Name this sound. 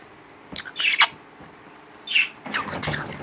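budgie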